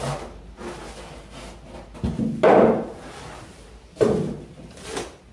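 Packing being handled: plastic wrap rustling and styrofoam and cardboard scraping and knocking as a TV is drawn out of its box. It comes in several short bursts, the loudest about two and a half seconds in.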